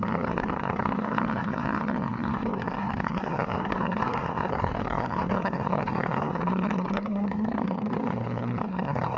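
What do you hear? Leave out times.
Formula 4 single-seater's engine heard onboard at racing speed. Its note climbs slowly through each gear and drops sharply at each upshift, several times over, with a couple of dips where it slows for corners.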